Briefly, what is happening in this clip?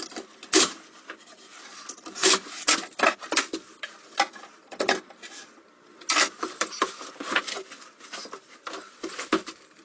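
Plywood cabinet panels being handled and knocked into place, with a run of sharp shots from a pneumatic nail gun fastening them.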